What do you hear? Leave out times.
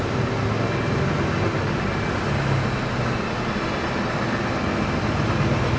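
Ecovacs Deebot T9 robot vacuum running, its suction fan and brushes sweeping up scraps of paper on a hard floor with a steady whir that grows steadily louder.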